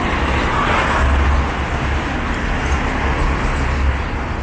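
Steady outdoor city ambience: a low rumble of road traffic with a constant hiss, no distinct events standing out.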